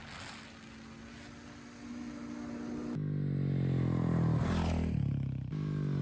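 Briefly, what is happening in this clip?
Ski-Doo snowmobile engine running at a steady pitch as it crosses deep snow, with bursts of rushing noise.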